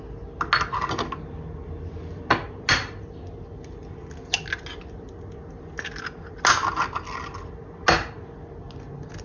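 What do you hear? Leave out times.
Eggs being tapped and cracked on the rim of a glass bowl: a series of sharp knocks and shell crackles.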